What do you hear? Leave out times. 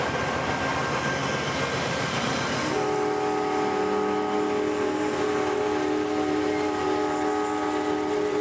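Amtrak Empire Builder passenger train passing close at speed.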